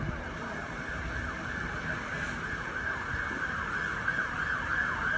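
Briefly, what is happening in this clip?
Emergency vehicle siren in a fast yelp.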